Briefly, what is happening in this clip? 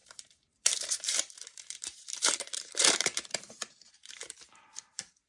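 Foil trading-card pack wrapper being torn open and crinkled: a dense run of sharp crackles.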